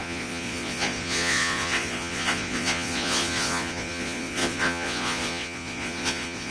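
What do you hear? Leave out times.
Metal ladle and spatula scraping and knocking against steel woks while thick chilli sauce is stirred and cooked down to thicken, giving irregular sharp clinks about a dozen times over a soft, steady sizzle of the cooking sauce.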